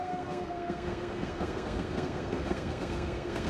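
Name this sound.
freight train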